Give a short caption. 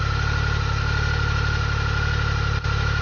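BMW K75S motorcycle's three-cylinder engine running at idle.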